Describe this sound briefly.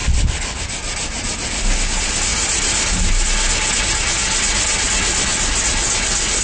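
Hand sanding a high-speed-steel knife blade with sandpaper wrapped around a block, quick back-and-forth rubbing strokes. It comes in several passages with short breaks.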